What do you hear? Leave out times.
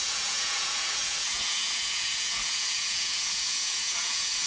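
Hypertherm plasma cutter cutting through steel square tubing: a continuous, steady hiss from the torch.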